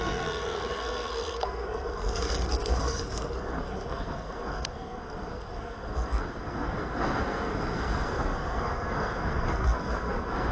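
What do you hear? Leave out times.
Road bike riding at speed on asphalt.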